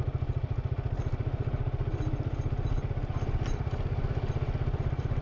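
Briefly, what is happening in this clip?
Suzuki Gixxer 155 motorcycle's single-cylinder four-stroke engine running steadily through its exhaust while riding at low speed.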